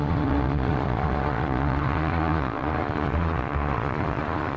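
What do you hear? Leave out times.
ICE high-speed electric train running on the track: a steady rush of rolling and air noise with several humming tones that shift slightly in pitch.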